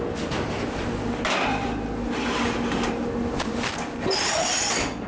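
A square metal baking pan going into an oven: clunks and knocks of the pan and oven rack, two sharp knocks, then a short high metallic scrape about four seconds in, over a steady low hum.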